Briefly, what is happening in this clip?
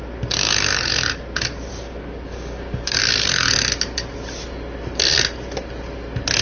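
Tape adhesive runner drawn along the edges of a paper card, clicking and zipping as it lays down adhesive in about six short strokes with small clicks in between.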